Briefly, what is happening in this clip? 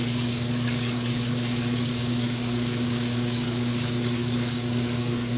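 Washing machine running, a steady motor hum with the sound of water moving through it.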